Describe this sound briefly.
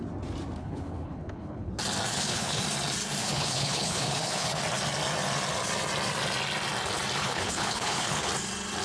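Euromair Mixpro 28 plaster machine running.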